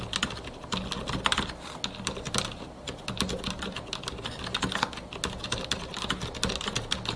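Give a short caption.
Continuous typing on a Mars Pro Shooting Star mechanical keyboard fitted with fully lubricated silent red switches and PPS keycaps: a dense, unbroken stream of keystrokes.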